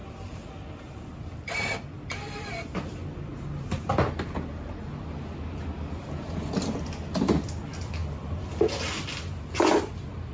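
Plastic and metal parts of a children's electric ride-on motorbike being handled and knocked together during assembly: scattered knocks and clatters over a steady low hum, with a loud crinkle of a plastic parts bag near the end.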